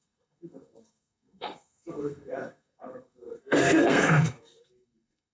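A person coughing twice in quick succession, loud and close, about three and a half seconds in, after a few faint, indistinct murmured sounds.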